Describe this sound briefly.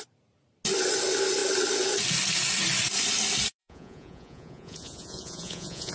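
Plastic packaging crinkling a few times.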